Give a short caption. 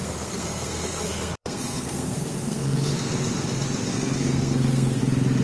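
Gravity-feed paint spray gun hissing with compressed air as it sprays paint onto a Honda 125 motorcycle fuel tank, over a steady low mechanical hum.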